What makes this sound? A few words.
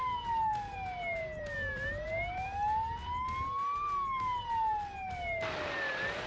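siren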